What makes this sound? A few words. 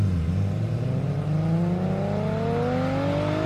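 car engine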